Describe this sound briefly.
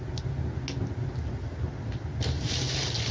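Handling noise from work on a small motor-and-propeller thrust rig: a few sharp clicks.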